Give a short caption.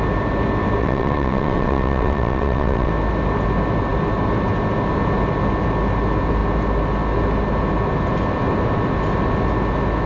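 Steady cabin noise inside an Airbus A330-300 in flight: engine and airflow noise with a thin, high steady whine running through it.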